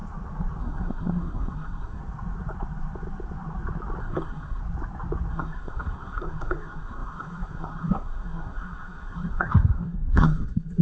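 Muffled underwater sound through a GoPro's waterproof housing: a low steady rush with small scattered clicks, then several loud sharp knocks from about nine and a half seconds in.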